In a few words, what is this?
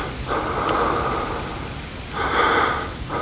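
breathing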